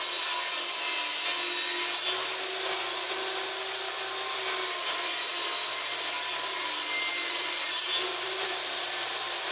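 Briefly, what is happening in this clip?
Benchtop table saw running steadily while pallet-wood boards are pushed through it, ripping a thin strip off each edge. The saw's high whine sags slightly in pitch several times over its even, continuous noise.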